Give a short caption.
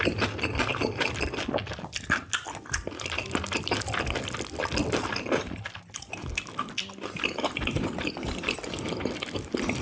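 Close-miked eating: wet chewing and slurping of spicy cold noodles mixed with raw beef.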